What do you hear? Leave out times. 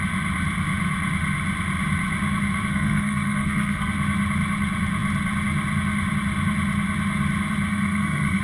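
Classic car's engine running steadily as the car rolls slowly, picked up close by a camera mounted on its hood.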